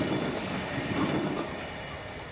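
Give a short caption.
Container freight train's wagons rumbling and clattering over the track.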